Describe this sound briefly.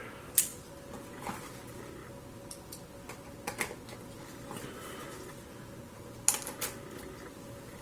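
Small clicks, taps and scrapes as a folding pocketknife is opened and its blade slits the seal on a cardboard box, with the box being handled.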